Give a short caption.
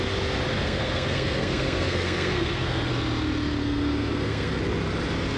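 Ducati 1098's L-twin engine at racing pace, revs repeatedly rising and falling through the corners, heard from a camera on the bike with heavy wind rush over the microphone.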